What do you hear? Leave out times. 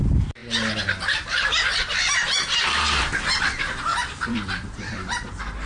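A flock of black-headed gulls calling, many short harsh calls overlapping continuously while they squabble over food.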